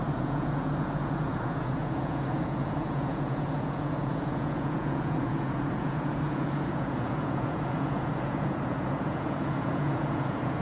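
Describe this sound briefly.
Airliner cabin noise in cruise or descent: the engines and the air rushing past make a loud, steady low drone that does not change.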